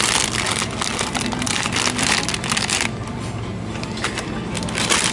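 Plastic Shin Ramyun instant-noodle packets crinkling as they are handled, a rapid run of crackles for about three and a half seconds, then one more near the end, over a low steady hum.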